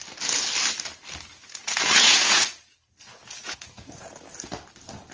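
Wrapping paper and tissue paper crinkling and tearing as a present is unwrapped, in two loud rustling bursts about a half and two seconds in, then softer rustles and small clicks as the box is handled.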